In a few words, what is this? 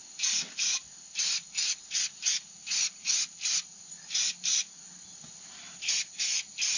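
spray can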